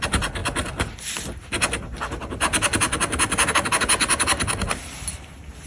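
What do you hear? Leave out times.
A coin scratching the latex coating off a scratch-off lottery ticket in quick, rapid strokes. It comes in three spells with short pauses between them.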